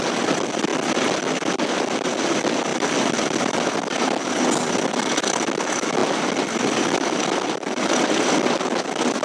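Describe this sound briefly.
Class 37 diesel locomotive D6700's English Electric V12 engine running steadily as it hauls a train, heard from the train close behind it together with the running noise of the moving train. A faint steady high whistle sits over the engine sound.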